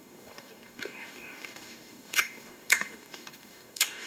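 A person drinking from a plastic bottle: faint mouth and swallowing sounds, with two sharp gulps about two and a half and three seconds in.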